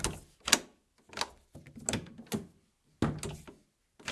FX SaSc Door 19 Lock Berlin Flat Apartment Bathroom Opem Close 2 Versions
Door 19 Lock Berlin Flat Apartment Bathroom Opem Close 2 Versions